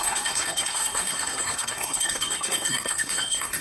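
Crowd in the stands cheering and clapping, with cowbells ringing steadily through it.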